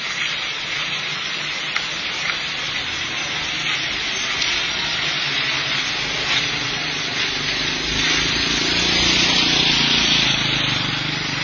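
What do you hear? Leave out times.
Steady hiss of tyres on a wet asphalt road, growing louder as vehicles drive past close by.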